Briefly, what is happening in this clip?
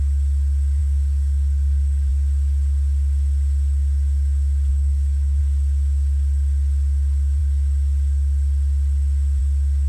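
A loud, steady low hum that does not change, with a faint high-pitched whine above it.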